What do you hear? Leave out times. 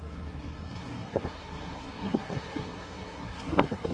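CrossCountry HST running through the platform.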